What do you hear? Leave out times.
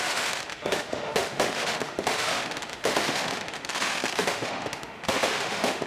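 Maxx Line Celebration Party fireworks going off: a dense, continuous crackle of many rapid small pops and bangs as the gold and red stars burst and break up.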